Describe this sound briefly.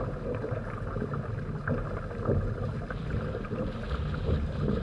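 Water rushing and splashing along the hull and outrigger amas of a Hobie Tandem Island trimaran sailing at speed, with wind buffeting the microphone.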